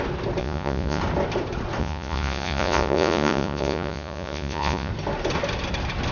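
Open metal utility trailer towed over a rough dirt track, rattling and clanking with the strapped-down Hustler Super S stand-on mower shaking on its deck, over a steady low rumble of tyres and travel.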